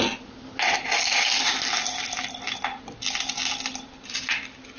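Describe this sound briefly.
A plastic measuring spoon scooping dehydrated peas out of a glass jar, and the dried peas pouring onto dry pasta shells in a bowl.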